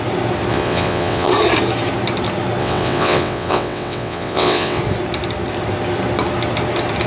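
Spoon stirring thick raw-mango chutney in a pan, with about six sharp knocks of the spoon against the pan over a steady hiss from the simmering pot.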